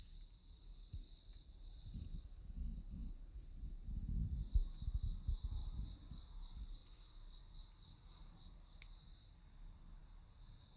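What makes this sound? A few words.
insects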